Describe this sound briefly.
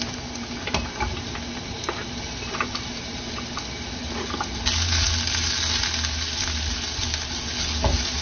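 A spoon clicking against a small glass while a thick sauce is mixed.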